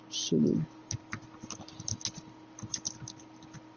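Typing on a computer keyboard: a quick run of short keystroke clicks over about three seconds as a terminal command is entered. A brief murmur of voice comes just before the typing starts.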